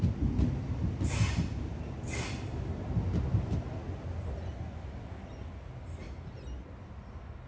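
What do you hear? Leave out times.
Double-deck electric suburban train running past along the platform.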